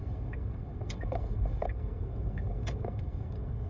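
Steady low road rumble inside a moving car's cabin, with a few short sharp clicks and smacks over it.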